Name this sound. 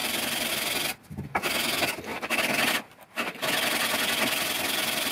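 hand sanding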